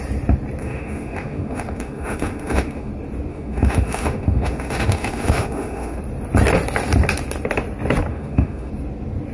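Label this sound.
paper wrapper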